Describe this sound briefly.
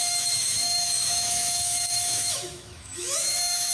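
Electric ducted fan of a small RC air boat running at high speed with a steady high whine.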